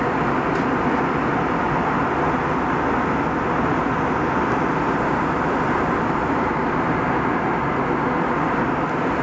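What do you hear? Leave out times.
Steady cabin noise of a jet airliner in flight: engine and airflow noise, even throughout with no change.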